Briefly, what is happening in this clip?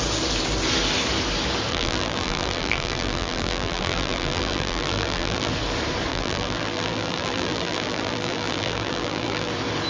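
Sliced coccinia (ivy gourd) sizzling steadily in hot oil in a frying pan.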